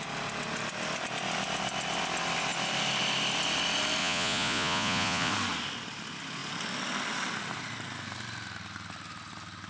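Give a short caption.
Yamaha Phazer snowmobile engine on a Kolb Firestar ultralight, running and turning the propeller while it warms up just after starting, first at a steady idle.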